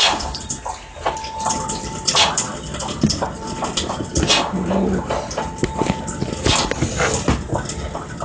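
Scattered sharp clinks and knocks of dishes and utensils handled at a kitchen sink, with a faint steady high hum coming and going.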